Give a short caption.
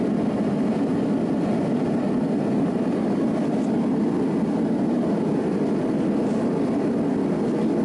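Homemade propane burner firing into a small fire-brick furnace: a loud, steady roar of the propane flame.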